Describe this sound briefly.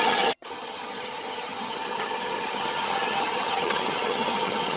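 Steady hiss from the steaming pot of boiling water on a mie ayam noodle cart, with a few faint clicks.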